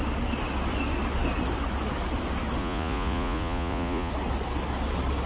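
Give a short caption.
Birds chirping over a steady rushing hiss.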